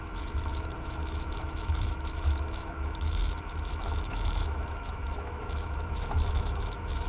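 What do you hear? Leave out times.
Inside a BMW sedan on the move: a steady low rumble of road, tyre and engine noise.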